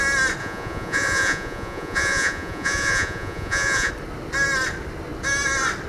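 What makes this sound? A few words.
crow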